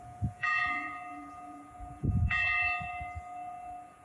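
Monastery church bell struck twice, about two seconds apart, each stroke ringing on and slowly fading. There is a brief low rumble just before the second stroke.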